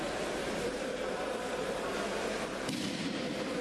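Steady din of a large crowd, many voices blended together with no single voice standing out, and a short sharp knock about three seconds in.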